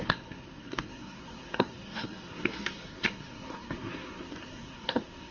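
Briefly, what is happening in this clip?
Plastic squeeze tube of Revlon BB cream being squeezed, giving irregular sharp clicks and small squelching spurts.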